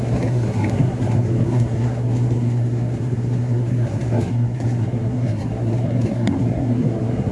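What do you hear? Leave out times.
Steady low drone of an ATR 42-600's Pratt & Whitney PW127 turboprops and six-bladed propellers at takeoff power, heard inside the cabin next to the engine, through the takeoff roll and climb-out.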